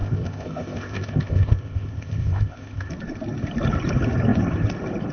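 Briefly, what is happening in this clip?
Underwater scuba breathing heard through a camera housing: a steady low rumble.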